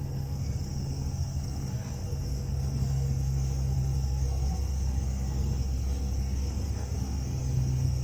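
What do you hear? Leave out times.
Steady high trilling of insects.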